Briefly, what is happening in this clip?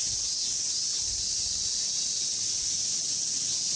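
A chorus of cicadas buzzing steadily and shrilly.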